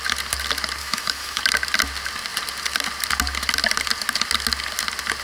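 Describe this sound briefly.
Steady rain heard through an action camera's waterproof housing, with dense, irregular taps of raindrops striking the case itself over a hiss of rain on the ground.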